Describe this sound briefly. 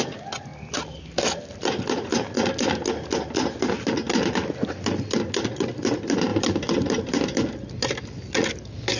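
Metal ladle clinking and scraping against a steel cooking pot while a stew is stirred.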